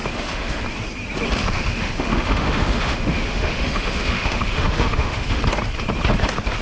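Santa Cruz Megatower full-suspension mountain bike riding fast down a dirt singletrack: tyres rolling over dirt and leaves with a low rumble, and the bike rattling with many small clicks and knocks over the bumps.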